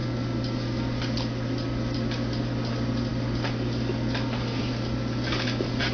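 A quiet, steady low hum with faint, irregularly spaced clicks.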